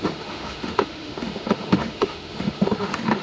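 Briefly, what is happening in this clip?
A small metal screw hook being twisted by hand into a wooden plank wall: irregular small clicks and scratching as it turns.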